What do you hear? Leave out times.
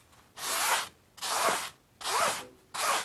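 Dry rubbing strokes against a rough surface, like scrubbing or sanding.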